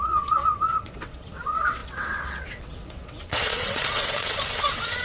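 A short, wavering high-pitched call, then, about three seconds in, food starts sizzling loudly in a hot pan.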